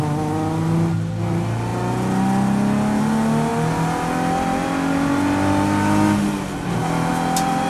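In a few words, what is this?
car engine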